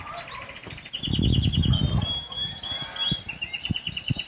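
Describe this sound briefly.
Small birds chirping and trilling continuously in quick, repeated high notes, several overlapping.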